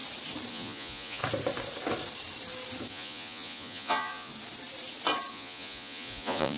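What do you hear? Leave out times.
Eggplant pieces sizzling in hot oil in an aluminium wok, with a metal spatula knocking and scraping against the wok several times as the pieces are turned, a few of the knocks leaving a short metallic ring.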